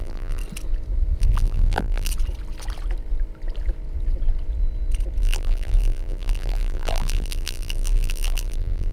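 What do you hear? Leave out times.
Choppy water lapping and splashing against a kayak's hull, with a low wind rumble on the microphone and a faint steady hum underneath.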